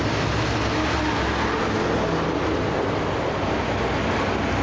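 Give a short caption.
Steady rumble of a moving motor vehicle, with road and wind noise and no let-up.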